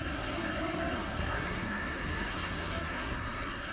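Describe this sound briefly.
Dirt bike engine running at speed along a rough dirt track, its note changing several times with throttle and gear changes, over a heavy low rumble.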